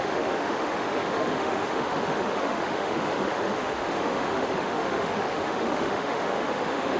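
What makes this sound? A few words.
rushing noise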